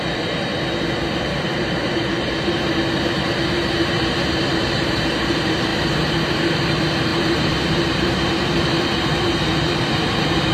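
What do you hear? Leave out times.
Boeing 787-9 jet engines running at low taxi power as the airliner rolls slowly toward the stand: a steady whine with a high tone over a low hum and a rushing hiss.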